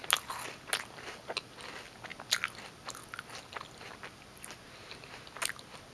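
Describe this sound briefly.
A person chewing a mouthful of Reese's Peanut Butter Puffs cereal, with many irregular crunches.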